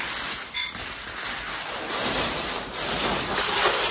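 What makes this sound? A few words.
wrapping paper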